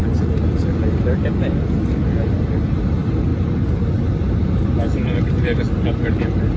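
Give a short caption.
Steady, loud, low rumble of Airbus A320 cabin noise heard beside the wing: the engines and the airflow over the airframe.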